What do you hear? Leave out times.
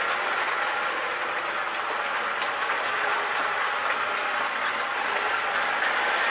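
Jeep driving slowly over a rocky dirt trail: the steady running noise of the vehicle and its tyres on dirt and stone.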